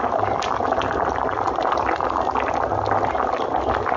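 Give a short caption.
Water with chunks of potato boiling hard in a metal pot, a steady bubbling full of small pops.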